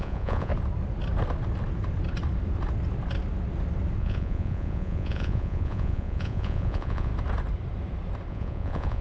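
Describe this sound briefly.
Steady wind buffeting on the camera's microphone while cycling, with many scattered short clicks and rattles.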